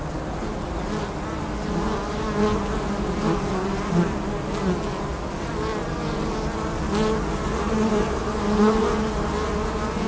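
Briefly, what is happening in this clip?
Honey bees buzzing at a hive entrance: a steady, wavering hum from many bees, with brief louder buzzes now and then.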